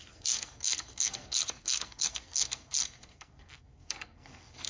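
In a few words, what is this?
ratchet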